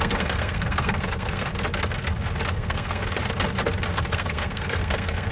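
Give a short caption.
Rain drumming on a car's roof and windscreen, heard from inside the cabin as a steady dense patter of drops.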